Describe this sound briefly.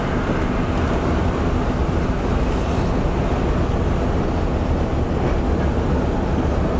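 Intercity bus's engine and road noise heard from inside the cabin while cruising: a steady low rumble with a constant engine hum.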